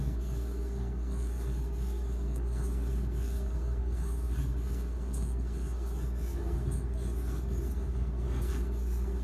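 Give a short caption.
A 1095 carbon-steel pocketknife blade being stroked across a 1000-grit Shapton Glass sharpening stone.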